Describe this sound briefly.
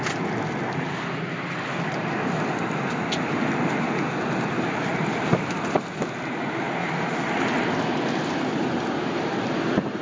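Loud roar of an F5 tornado's wind buffeting the microphone, scattered with sharp clicks and knocks of flying debris.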